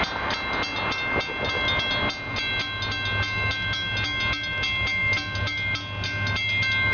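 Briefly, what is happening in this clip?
Railroad crossing signal bells ringing continuously while an approaching Canadian National freight's diesel locomotive makes a low drone that grows steadily louder.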